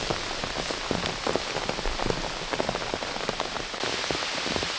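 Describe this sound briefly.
Heavy rain, with many single drops striking close to the microphone as sharp clicks over a steady hiss.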